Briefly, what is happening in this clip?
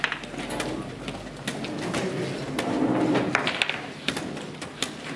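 Scattered sharp clicks and knocks of chess pieces set down on wooden boards and chess clocks being pressed around a tournament hall, over a steady low hum.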